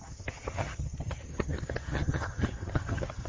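Footsteps crunching and knocking on dry grass and stony ground, irregular and several a second, over a steady hiss.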